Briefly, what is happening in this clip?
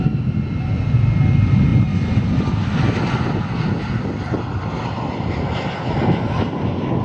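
Twin-engine jet airliner taking off and climbing away, engines at takeoff power.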